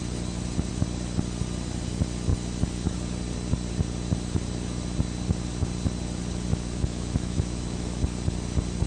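Steady electrical hum with faint hiss, broken by small clicks and pops at uneven spacing, about two or three a second: the background noise of an otherwise empty soundtrack, with no sound from the paddling itself.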